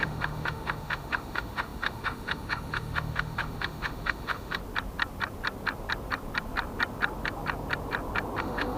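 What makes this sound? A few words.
ticking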